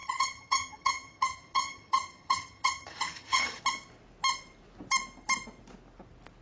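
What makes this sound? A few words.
squeaky toy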